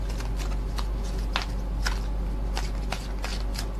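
A deck of oracle cards shuffled by hand: scattered soft clicks and flicks of card edges slipping against each other, over a steady low hum.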